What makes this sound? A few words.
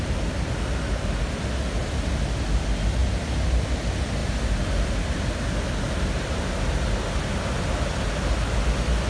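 fountain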